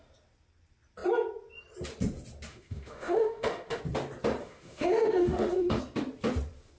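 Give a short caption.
A Great Dane puppy's paws and claws knocking and scuffling against a bathtub and tiled floor as she is coaxed to climb in: a run of short sharp knocks, with low voices in between.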